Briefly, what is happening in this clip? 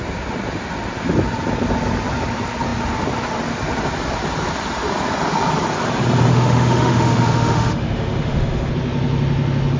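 Nissan Xterra's engine labouring in low gear as the truck crawls up a steep rock chute.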